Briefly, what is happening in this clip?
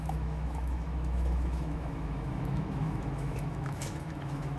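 A German Shepherd gnawing and chewing a raw meaty bone, with a few sharp cracks of teeth on bone.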